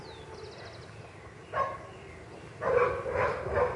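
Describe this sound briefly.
Dog barking in repeated bursts, sometimes a single bark and sometimes a run of several quick barks.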